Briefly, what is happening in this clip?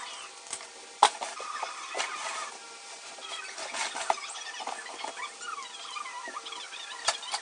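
Sharp knocks and scrapes as a cardboard box and a plastic bucket are moved about on a tile floor. Through them come many short, high, wavering squeaks, from a mouse caught in the home-made bucket trap.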